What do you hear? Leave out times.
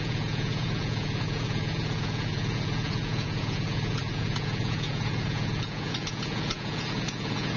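Sawmill engine running steadily at idle.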